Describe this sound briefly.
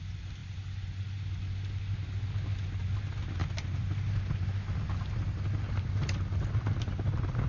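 Ram ProMaster van's engine labouring as it pushes through deep snow on front cable chains, growing louder as it draws near.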